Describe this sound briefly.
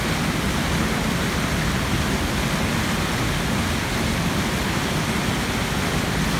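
Water cascading down the steps of a tiered stone fountain.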